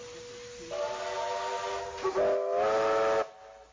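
Steam locomotive whistle sounding a chord of several notes at once, in two blasts: one starting about a second in, then a louder one that cuts off suddenly near the end. A steady hiss of escaping steam runs underneath.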